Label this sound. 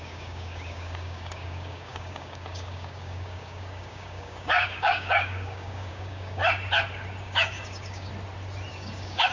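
dog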